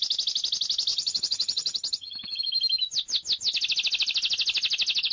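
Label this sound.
canary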